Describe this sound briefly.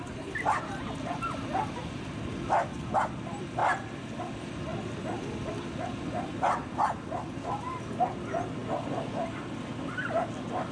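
Dogs barking.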